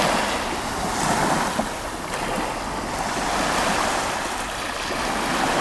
stodby, waves of the east sea
constant waves on the stoney berach shore at stodby, lolland, denmark - a mild wind breeze on a fresh summer morning
international sound scapes - social ambiences and topographic field recordings